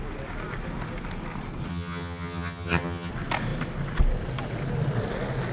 Porto, Praça da Batalha
skaters at Praça da Batalha, porto
Oporto, Portugal, October 2010